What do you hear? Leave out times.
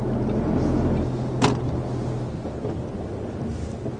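MAN TGX truck's diesel engine running steadily as it drives, heard from inside the cab.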